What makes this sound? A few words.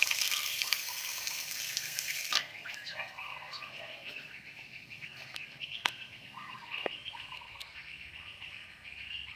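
bird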